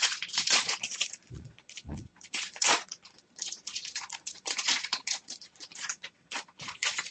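Foil wrapper of an Upper Deck Allure hockey card pack crinkling and tearing as it is opened by hand, a run of irregular crackles, with two soft low thumps about one and a half seconds in.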